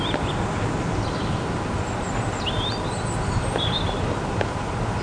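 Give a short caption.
Small birds chirping and trilling in two short spells over a faint, steady low rumble from a distant English Electric Class 50 diesel locomotive approaching with its train.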